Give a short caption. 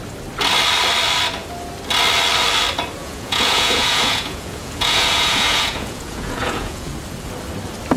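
Manual chain hoist being hauled hand over hand.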